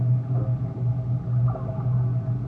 Gabaldón, Cuenca, España - Abandoned oil borehole
Two contact microphones placed on an oil borehole.
4 January 2004, ~16:00